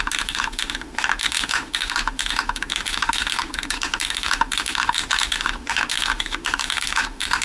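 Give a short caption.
Typing on a Duck Orion V2.5 custom mechanical keyboard with lubed Cherry MX Black Hyperglide linear switches in an aluminum plate, GMK keycaps and no foam.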